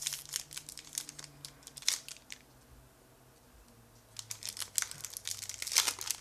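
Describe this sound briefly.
Plastic trading-card pack wrapper crinkling and tearing as a pack of Topps 2020 Baseball Update Series cards is torn open, in two spells of dense crackling, with a short lull between them.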